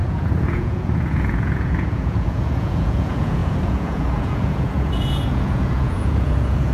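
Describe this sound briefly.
Street ambience with motor traffic: vehicle engines passing close by over a steady low rumble.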